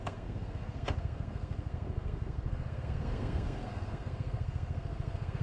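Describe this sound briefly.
Yamaha Grand Filano Hybrid scooter's 125 cc single-cylinder engine running at low riding speed, a steady low rumble with rapid pulsing.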